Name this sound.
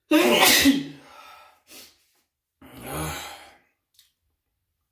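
sneeze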